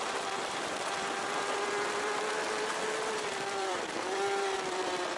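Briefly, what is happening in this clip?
Racing superbike engine at full throttle, heard through heavy wind rush on the mic.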